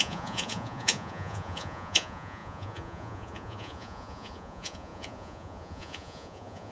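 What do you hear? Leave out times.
Screwdriver working the Phillips screw out of a motorcycle's chrome headlight trim ring: scattered small metal clicks and ticks.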